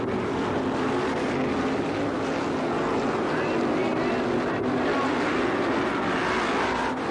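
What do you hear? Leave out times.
Winged sprint car engines running as the cars circle a dirt oval. The combined engine sound is steady and loud, swelling and easing a little as cars pass.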